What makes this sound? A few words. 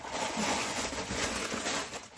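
packaging rustling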